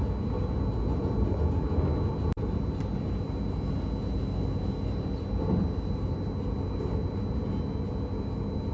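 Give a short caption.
KLIA Transit ERL electric train running at speed, heard from inside the carriage as a steady low rumble with a faint steady high-pitched tone.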